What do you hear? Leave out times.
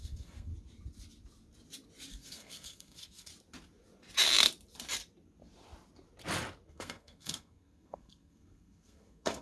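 Close handling noises: a run of short scrapes, rustles and clicks at irregular intervals.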